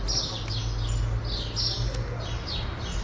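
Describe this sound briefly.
Small birds chirping over and over above a low street rumble.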